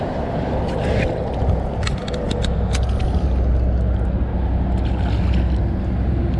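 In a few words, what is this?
boat motor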